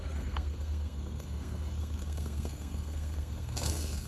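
Propane fire pit's gas flames burning steadily: a low rumble with an even hiss.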